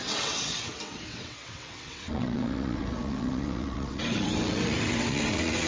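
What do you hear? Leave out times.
Angle grinder cutting corrugated sheet-metal siding, its whine wavering in pitch as the wheel bites.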